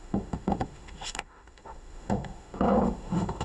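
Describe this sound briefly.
Flathead screwdriver prying at the plastic tabs of a car climate control unit's housing: a string of sharp clicks and knocks.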